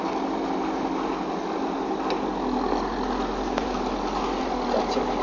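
Backhoe loader engine running steadily while the backhoe arm digs, with a few faint clicks.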